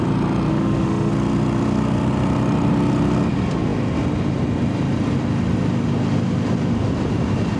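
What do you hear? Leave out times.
Harley-Davidson Sportster 883's air-cooled V-twin under way, accelerating through the gears: the engine note climbs in pitch in each gear and drops at a few gear changes.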